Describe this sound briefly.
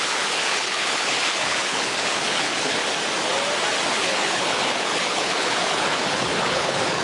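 Waterfall pouring into a rocky pool: a steady, loud rush of falling water.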